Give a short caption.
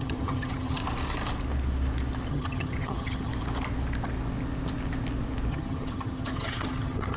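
Cat fishing treats out of a plastic tub of water: small knocks, scrapes and light splashes as its paws and muzzle nudge floating plastic containers, in a few short clusters, over a steady low hum.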